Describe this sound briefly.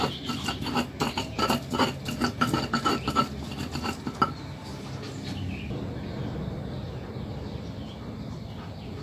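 A pestle pounding and grinding spice paste in a shallow stone mortar (cobek).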